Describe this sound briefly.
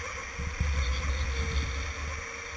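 Electric go-kart's motor whining, its pitch rising and falling as the kart speeds up and slows through the corners, over a steady low rumble.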